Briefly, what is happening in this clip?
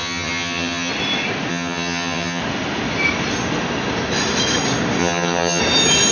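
A long freight train of boxcars, hoppers and coal gondolas rolling steadily past.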